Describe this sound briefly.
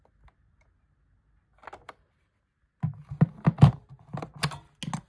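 Plastic handling noises from a Sanyo M GR62 portable cassette player: a few light clicks.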